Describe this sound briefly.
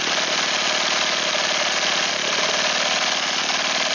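OS FS-48 Surpass four-stroke model glow engine being started.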